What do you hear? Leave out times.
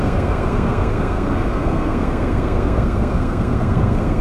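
Wind rumbling on the microphone.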